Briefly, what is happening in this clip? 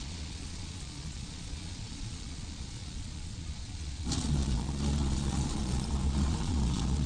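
Cessna 150's four-cylinder engine running at low power on final approach.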